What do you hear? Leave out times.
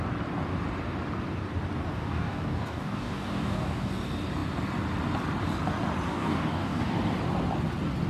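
Airbus A320's twin CFM56 turbofan engines heard from below: a distant low rumble that grows steadily louder as the jet approaches.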